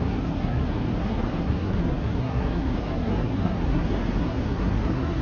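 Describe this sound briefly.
Water pouring over the low mill dam on Slippery Rock Creek: a steady, loud rush of whitewater.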